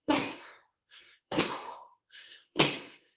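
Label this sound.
footsteps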